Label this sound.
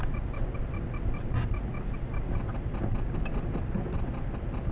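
ticking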